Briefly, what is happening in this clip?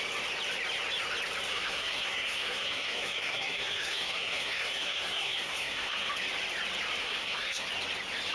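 A large flock of white Novogen parent-stock chickens clucking and chirping.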